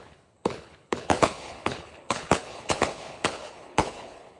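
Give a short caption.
Legend Fireworks 'Open Fire' one-minute fireworks cake firing.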